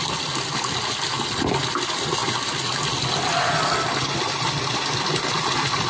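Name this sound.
chicken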